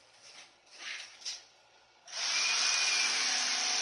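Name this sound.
power tool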